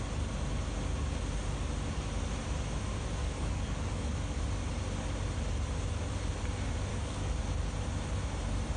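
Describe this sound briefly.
Steady low rumble inside the carriage of an SMRT C151A Kawasaki–CSR Sifang electric train as it runs and pulls into a station.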